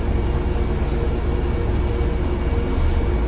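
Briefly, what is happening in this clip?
Interior of a MAN Lion's Intercity LE 13 diesel bus under way.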